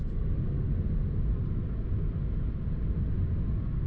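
Car driving along a paved road, heard from inside the cabin: a steady rumble of tyre and engine noise with a hiss above it.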